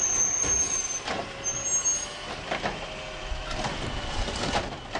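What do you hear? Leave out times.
Peterbilt 320 garbage truck with a DaDee Scorpion automated side-loader arm working a cart. The engine rises and falls in pitch as it drives the hydraulics.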